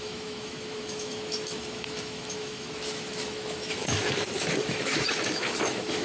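Footsteps crunching in fresh snow, irregular and close, starting about three and a half seconds in, over a faint steady hum.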